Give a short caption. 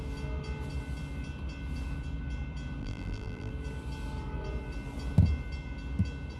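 Train approaching a grade crossing: a steady low rumble.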